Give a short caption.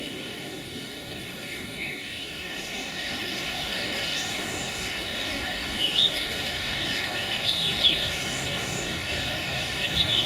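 Sulzer-engined 060-DA (LDE2100) diesel-electric locomotive hauling a freight train.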